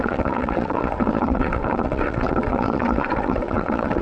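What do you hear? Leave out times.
Handlebar camera rattling and clattering in its loose holder as an e-bike rolls along a paved path, with tyre and wind noise underneath.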